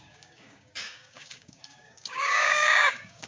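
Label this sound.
chicken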